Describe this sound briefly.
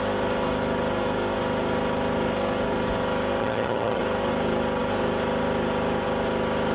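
Small two-stroke portable generator running steadily under the load of a festoon of lit compact fluorescent lamps.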